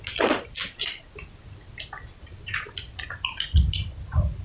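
Close-miked mouth sounds of eating soft sponge cupcake: wet chewing with many short lip and tongue smacks. Near the end come a few soft gulps as she drinks from a cup.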